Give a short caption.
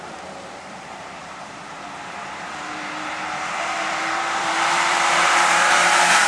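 Toyota Camry drag car's engine pulling down the strip.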